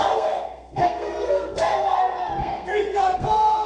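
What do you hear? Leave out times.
Polynesian dance troupe shouting a chant together in short, forceful phrases, broken by several heavy thumps.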